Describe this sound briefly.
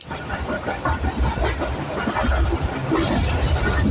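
Pakistan Railways passenger train running along the track.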